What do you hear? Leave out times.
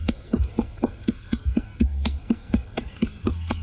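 Stone pestle pounding chillies and herbs in a stone mortar.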